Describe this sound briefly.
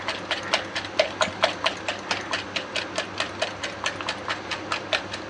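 Fork beating an egg and condensed-milk mixture by hand in a glass measuring jug.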